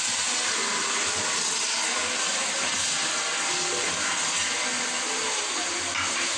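Chicken, tomatoes and masala sizzling in a large aluminium pot while being stirred with a wooden spatula: a steady hiss that swells with each stir. Near the end, a few light clicks of a spoon against a bowl as yogurt is mixed.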